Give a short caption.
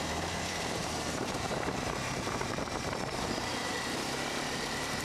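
2007 Yamaha Grizzly 350 4x4 ATV's single-cylinder engine running while riding, its pitch rising and falling with the throttle.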